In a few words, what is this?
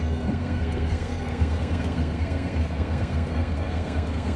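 passenger train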